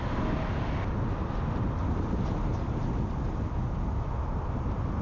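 Strong wind buffeting the microphone: a loud, steady, unpitched rumble, heaviest in the low end.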